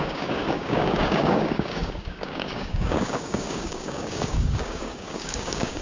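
Dry grass and briars rustling and crackling as a hunter wades through thick brush on foot, with wind buffeting the microphone.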